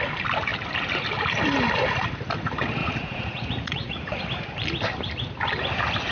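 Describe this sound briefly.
Water sloshing and trickling around people wading chest-deep through a lily pond.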